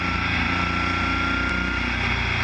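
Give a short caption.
Formula Vee race car's air-cooled Volkswagen flat-four engine at racing speed, heard on board. It runs loud and steady at high revs, its pitch slowly climbing.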